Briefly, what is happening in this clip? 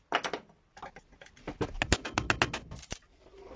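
Wooden sickle handle being split and pried off its rusty steel tang with a flat chisel-like tool in a bench vise: irregular sharp knocks, wood cracking and splintering, and metal scraping on wood.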